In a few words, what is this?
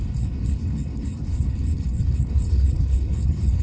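insects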